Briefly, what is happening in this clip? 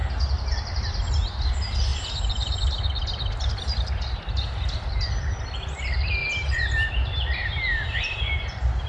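Low, gusting rumble of wind on the microphone, with several songbirds chirping and trilling throughout.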